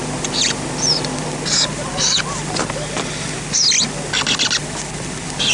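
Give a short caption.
Felt-tip marker squeaking on paper as letters are written: a series of short, irregular high squeaks, some sliding in pitch, over a faint steady hum.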